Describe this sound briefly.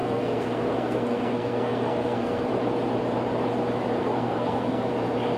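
Steady mechanical hum with a low droning tone and a fainter higher whine, unchanging throughout: equipment running near the aquarium.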